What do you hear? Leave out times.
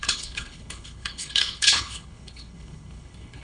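Scissors trimming a strip of sandpaper-like adhesive non-slip grip tape.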